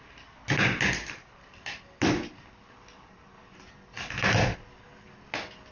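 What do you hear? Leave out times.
Plastic toy train track and carriages cracking and snapping under stiletto heels, in irregular sharp cracks.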